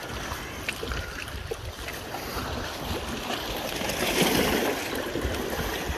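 Wind buffeting the microphone over small waves lapping against the rocks of a stone breakwater, with a louder rush near the end.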